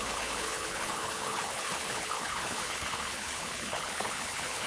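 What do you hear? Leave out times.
Liquid nitrogen boiling hard around a balloon held under with plastic tongs: a steady rushing hiss like running water.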